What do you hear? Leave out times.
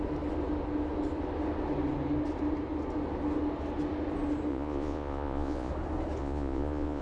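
Passenger ferry's engines and machinery running, a loud steady drone with a constant hum in it.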